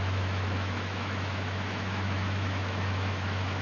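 Steady hiss with a constant low hum underneath, unchanging throughout, with no other distinct sounds.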